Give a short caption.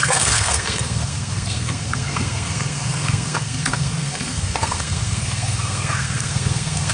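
Young macaques splashing and paddling in a pool of still water: irregular sloshes and splashes.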